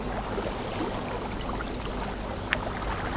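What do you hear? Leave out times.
Gentle background water sound, small splashes and trickles like water lapping, over a faint steady low hum.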